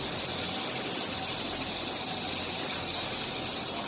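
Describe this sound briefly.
Steady high hiss of a running fabric-roll packing line and the factory machinery around it, with no distinct knocks or repeating cycle.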